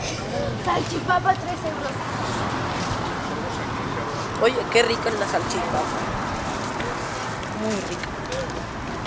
Soundscapes > Urban
20251114 MuralCarmel Voices Humans Cars Commercial Noisy Complex
Cars, Commercial, Humans, Voices, Noisy, Complex